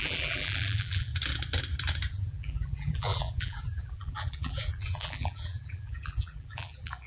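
Two cats, a tortoiseshell and a calico, chewing scraps of food off the ground: faint, irregular crunching clicks, one louder snap about five seconds in, over a low rumble.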